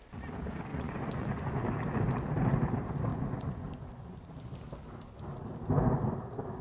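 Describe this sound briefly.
Thunder during a rainstorm, with rain pattering on the river's surface.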